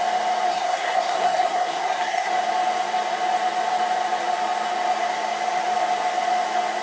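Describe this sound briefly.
Handheld hair dryer switched on and running steadily, a rush of blown air with a steady whine.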